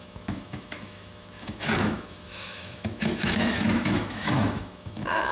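An open scissor blade drawn along the packing tape on a cardboard box, slitting the tape with a run of scratchy scraping and crinkling strokes. Near the end a steadier squeaky, pitched sound comes in as the tape is cut and pulled.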